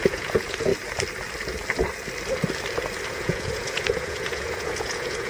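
Underwater ambience: a steady crackle of scattered clicks and pops over an even hiss and a faint steady hum.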